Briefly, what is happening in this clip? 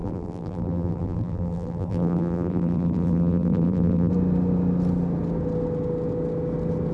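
Porsche 991.2 Carrera T's twin-turbo flat-six heard from inside the cabin while driving.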